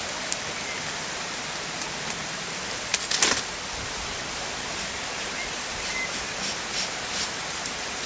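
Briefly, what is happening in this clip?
Steady, even hum of a mass of honeybees flying around an opened hive, with a few sharp knocks from the hive being worked.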